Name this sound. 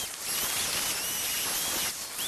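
chainsaw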